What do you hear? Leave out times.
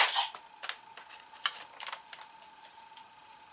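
Sharp plastic clicks and knocks from handling a Kamen Rider Ryuki Drag Visor toy gauntlet and its card deck.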